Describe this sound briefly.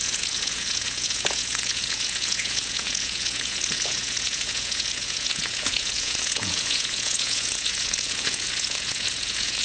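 Bacon-wrapped sausages frying on a hot pan: a steady high sizzle of rendering bacon fat, with scattered small pops and crackles.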